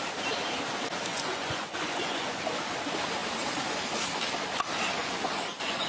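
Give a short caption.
A stream running steadily over rocks.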